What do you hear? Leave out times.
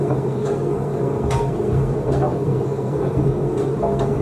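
Beko WDC7523002W washer-dryer tumble-drying: a steady hum of the drum motor and drying fan as the clothes turn over in the drum, with scattered light clicks and knocks.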